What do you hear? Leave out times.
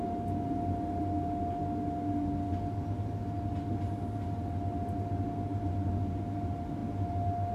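ICE 3 high-speed electric train heard from inside the front passenger compartment.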